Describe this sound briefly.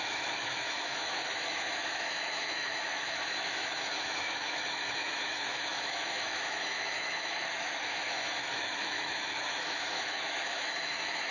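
Handheld Revlon hair dryer running steadily, blowing air with a constant motor whine.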